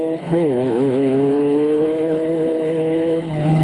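A 50cc two-stroke racing moped engine running at high revs. The throttle is lifted briefly about half a second in, the note dips and climbs back up, and the engine holds high revs again until it eases off near the end.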